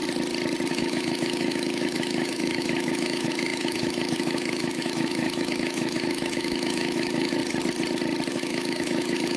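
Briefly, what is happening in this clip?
Maytag Model 72 twin-cylinder two-stroke engine running unloaded at a steady speed, with a fast, even firing rhythm.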